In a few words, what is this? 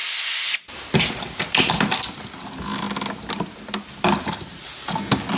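drill driver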